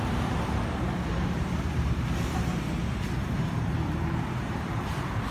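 Steady low rumble of passing road traffic.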